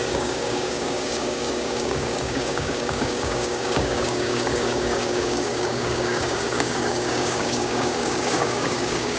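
BISSELL Spinwave powered spin mop running, its motor humming steadily while its two spinning pads scrub soapy water on a deck, a wet swishing under the hum.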